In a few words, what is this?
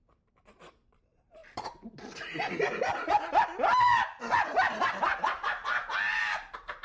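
laughter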